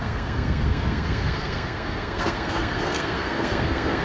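Class 31 diesel locomotive approaching with a loaded ballast train: a steady low engine rumble, with a few faint clicks about two and a half to three seconds in.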